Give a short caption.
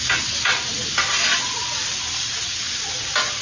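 Food frying with a steady sizzle.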